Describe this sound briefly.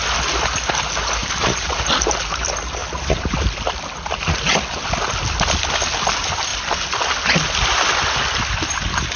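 Shallow sea water lapping and trickling around rocks at the water's edge, with many small splashes from dogs wading through the shallows.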